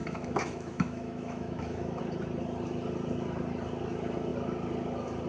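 A basketball bouncing twice on pavement, about half a second and a second in. Underneath is a steady low hum that grows slightly louder after about two seconds.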